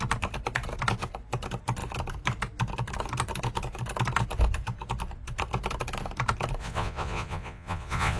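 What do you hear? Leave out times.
Continuous fast typing on stock Gateron Silent Brown switches in the plastic-housed mStone Groove F keyboard: a dense stream of key strikes broken by a few brief pauses.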